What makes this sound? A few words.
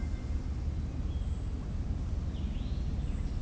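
bird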